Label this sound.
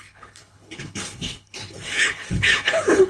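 laughter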